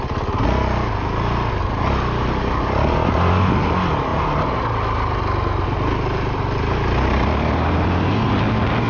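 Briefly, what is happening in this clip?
Honda CRF450RL's single-cylinder four-stroke engine running as the bike is ridden, heard from the bike itself, its note rising and falling with the throttle.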